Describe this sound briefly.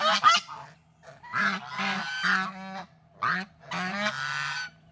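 Domestic geese honking in repeated bouts of loud, rapid honks, about seven bouts with short pauses between them.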